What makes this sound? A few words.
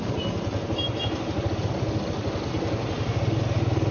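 motorcycle engine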